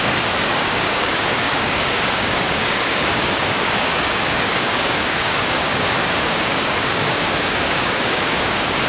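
Steady, even hiss of broad noise, with no bird calls or other distinct sounds in it.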